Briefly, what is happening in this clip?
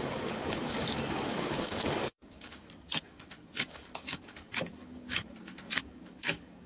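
Slime being squeezed and worked by hand.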